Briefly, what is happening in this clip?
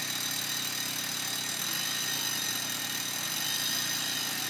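Electric drill running continuously, a steady motor whine that rises and falls slightly in pitch a few times.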